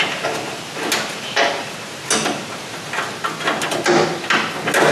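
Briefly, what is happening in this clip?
Fan shroud being worked into place against a car radiator and its mounting hardware started by hand: irregular clicks, knocks and rattles.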